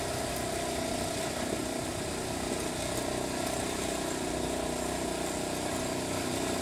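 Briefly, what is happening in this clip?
Small ride-on lawn tractor engine running steadily while it pushes a snow-plow blade.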